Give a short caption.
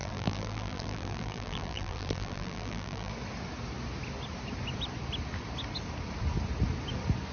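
Ducklings peeping: many short, high cheeps, over a steady background hiss and low rumble.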